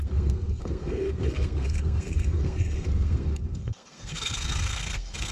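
Bench drill press running, its twist bit cutting into a steel part held in a drill-press vise, with a steady low hum. About four seconds in this stops, and a steady high hiss follows for about a second and a half.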